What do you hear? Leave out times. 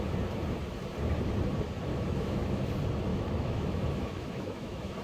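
Ferry's engines running with a steady low drone, mixed with wind buffeting the microphone.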